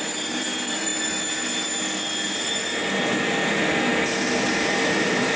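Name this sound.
tenoning machine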